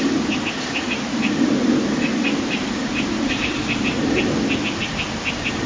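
Unidentified small animal calling: quick, high chirps in irregular clusters, several a second, over a low rushing of breeze that swells and fades.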